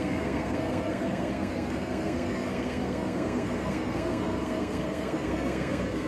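Handheld gas burner torch: a steady, loud rushing of the flame as it singes the bristles off a slaughtered pig's skin.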